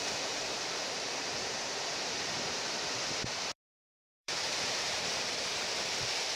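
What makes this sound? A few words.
ocean waves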